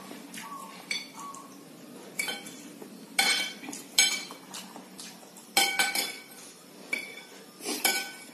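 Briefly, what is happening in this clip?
Metal fork and spoon clinking against a ceramic plate as noodles are worked and scooped, about eight sharp clinks at irregular intervals.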